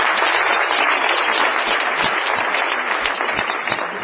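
Audience applauding, a dense patter of many hands that thins out to scattered single claps as it dies down toward the end.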